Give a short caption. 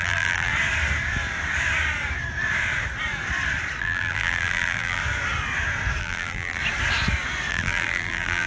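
A dense, continuous chorus of many birds calling and chattering at once, with no break.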